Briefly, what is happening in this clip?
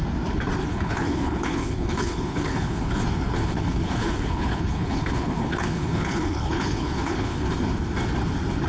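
A freight train of covered hopper cars rolling past: a steady heavy rumble with wheels clacking irregularly over rail joints, and a few short high wheel squeals.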